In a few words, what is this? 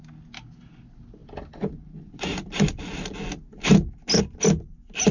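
cordless drill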